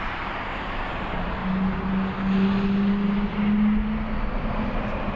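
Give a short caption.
Two Pratt & Whitney PW4158 turbofans of an Airbus A300F4-600R freighter at taxi power as it rolls past. The jet noise runs steady, with a faint high whine over the rush of the engines.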